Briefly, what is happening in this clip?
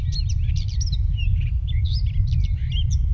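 Many small birds chirping and twittering in quick, short calls, over a steady deep rumble that grows slowly louder.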